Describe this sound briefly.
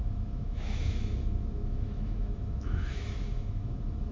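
A man breathing hard through his nose.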